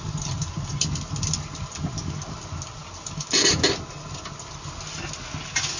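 Wood fire crackling in short faint snaps, with one loud brief knock about three and a half seconds in as things are handled on the stone hearth.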